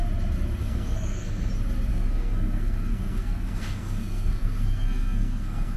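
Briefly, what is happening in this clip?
Mitsubishi Crystal Mover rubber-tyred light-rail car running along its guideway, heard as a steady low rumble inside the car.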